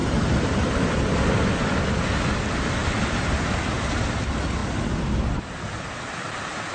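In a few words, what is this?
wind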